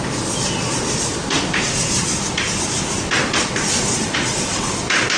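Chalk writing on a chalkboard: a scattering of short taps and scratches as letters are formed, with a louder quick run of strokes near the end.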